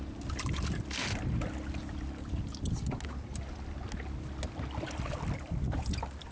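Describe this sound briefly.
Fishing boat's engine running steadily, with wind on the microphone and scattered small knocks and clicks from handling the fish and line.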